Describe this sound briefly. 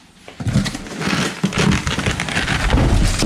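Cardboard box being picked up and handled close to the microphone: rustling and scraping with several knocks, starting a moment in.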